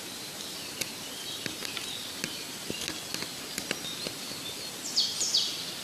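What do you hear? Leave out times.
Caterpillar droppings (frass) falling from the canopy and ticking sharply and irregularly onto dry leaf litter, like scattered raindrops, busiest and loudest in the later part. Birds sing in short, high chirping phrases behind it.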